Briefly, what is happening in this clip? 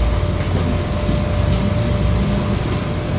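Portland Aerial Tram cabin riding along its cables: a steady low rumble and hum inside the cabin with a faint steady whine over it, and a few light ticks.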